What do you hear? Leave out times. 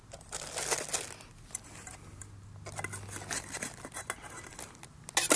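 A nesting metal camping cook set being packed away: pots, a bowl and a lid knocking together a few times, with plastic crinkling as the set goes back into its pouch.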